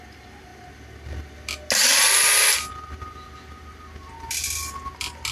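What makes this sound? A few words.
electric screwdriver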